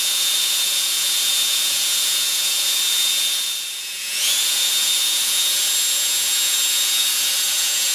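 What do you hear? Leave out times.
Electric ducted fan of a model rocket running at steady high speed: a constant high whine over rushing air.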